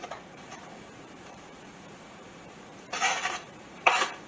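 Knife scraping chopped scallions off a cutting board into a skillet of cooking sausage: a scrape about three seconds in, a second shorter scrape about a second later, then a sharp click near the end.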